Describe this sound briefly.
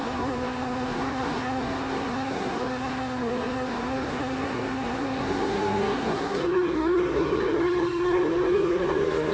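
Jawa 50 type 21 Pionýr moped's 50 cc single-cylinder two-stroke engine running under way, geared with a 14-tooth sprocket.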